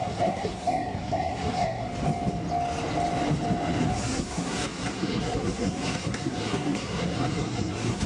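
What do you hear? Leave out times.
Japanese level-crossing warning bell ringing in an even, repeating ding.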